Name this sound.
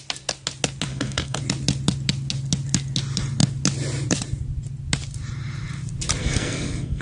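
fireworks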